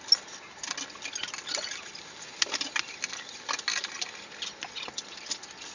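Hand screwdriver driving a screw into a flat-pack particleboard frame: irregular sharp clicks and scrapes, with light clatter of hardware being handled.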